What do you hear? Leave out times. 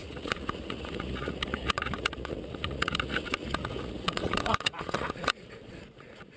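Mountain bike rattling and knocking over roots and rock on a snow-covered trail, tyres rolling through fresh, loose snow, with wind on the microphone.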